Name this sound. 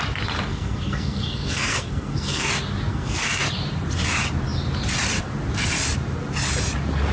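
spray can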